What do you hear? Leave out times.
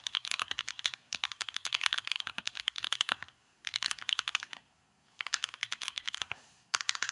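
Typing on a mechanical keyboard fitted with JWK ALS linear switches lubed with Krytox 205g0, under EnjoyPBT Dolch Orange keycaps on a GEON F1-88 aluminium board with an FR-4 plate and foam. Fast, continuous keystrokes broken by a few brief pauses.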